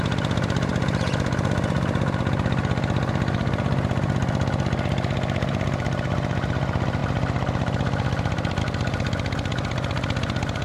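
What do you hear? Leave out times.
Single-cylinder diesel engine of a Kubota ZT155 two-wheel walking tractor running steadily under load as its cage wheels churn through paddy mud.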